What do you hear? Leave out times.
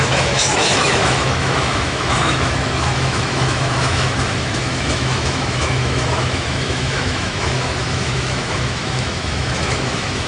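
Norfolk Southern manifest freight train's cars rolling past, a continuous clatter of wheels over the rails with a steady low rumble.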